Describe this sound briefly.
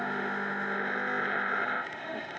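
Shortwave crystal set receiving a crowded band as its filter capacitor is tuned: a steady buzzing mix of whistle tones and hiss from interfering stations.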